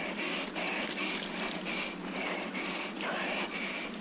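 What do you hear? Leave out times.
Mountain bike rolling slowly over a bumpy grass and dirt track, with light irregular clicks and rattles from the bike and tyres.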